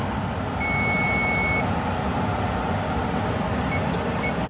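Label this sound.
oven beep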